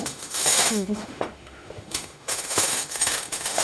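Tableware being set on a dining table: plates, glasses and cutlery clinking and knocking together in a quick, irregular run of sharp clinks.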